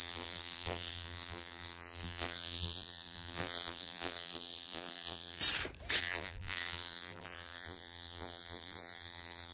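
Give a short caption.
Radio-controlled scale truck driving over rough ground: a whining electric motor and geared drivetrain with rapid clicking and a high hiss from the tyres.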